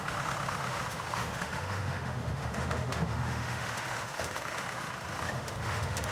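Old KIA truck's engine running at low speed as the truck crawls over a rutted mud track, the engine note swelling and easing, with scattered knocks and rattles.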